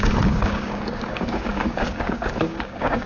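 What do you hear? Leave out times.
Mountain bike clattering over a rocky, rooty trail: an irregular run of sharp knocks and rattles over a low rumble.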